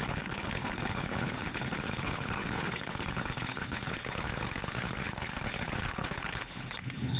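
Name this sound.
firecrackers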